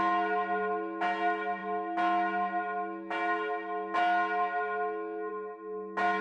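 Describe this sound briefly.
The 1899 bronze bell with strike note f', 110 cm across and cast by M. & O. Ohlsson of Lübeck, swinging and ringing alone, heard close up in the belfry.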